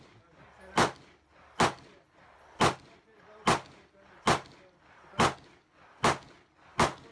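A series of nine sharp clicks or bangs, evenly spaced at about one a second.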